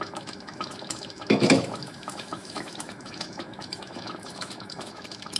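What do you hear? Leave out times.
Tomato curry sauce simmering in a stainless steel saucepan, a faint steady bubbling with small pops.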